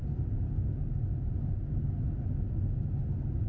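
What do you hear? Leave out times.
In-flight cabin noise of an Airbus A350-900 airliner: a steady, loud low rumble that stays even throughout, with no changes in pitch or level.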